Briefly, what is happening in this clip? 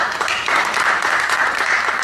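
Crickets chirping steadily in a faint, pulsing high trill.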